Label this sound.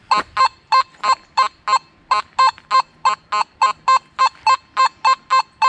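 metal detector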